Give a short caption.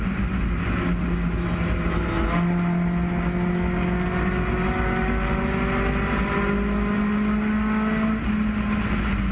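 UCAR race car's engine at racing speed, heard on board: the revs climb steadily along each straight and drop off sharply into each turn.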